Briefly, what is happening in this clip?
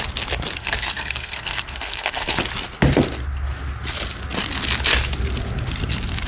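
Thin plastic packaging bag crinkling and rustling as it is handled.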